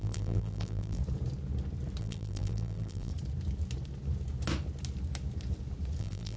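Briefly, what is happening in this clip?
Campfire crackling under a wire grill basket of pork kebab meat.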